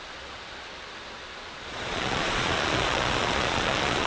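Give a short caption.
Steady rush of flowing water, like a mountain stream.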